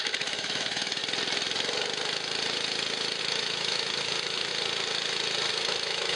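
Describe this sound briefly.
Small 2 hp Montgomery Ward gas engine running steadily, belt-driving an air compressor pump being tried as a pressure and vacuum pump.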